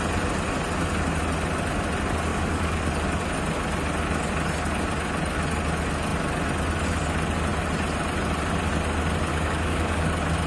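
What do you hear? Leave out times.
Diesel engines of a Komatsu HM400 articulated dump truck and an excavator running steadily at idle, while the truck's dump body is held tipped up to unload soil.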